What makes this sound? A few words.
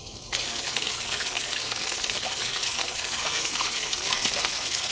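running water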